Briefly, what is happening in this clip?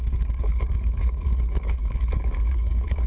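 Steady wind rumble buffeting a GoPro action camera's microphone on a fast mountain-bike descent over a dirt trail, with scattered knocks and rattles from the bike over bumps.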